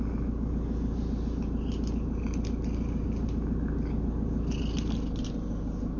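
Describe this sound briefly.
Tabby cat purring steadily close by.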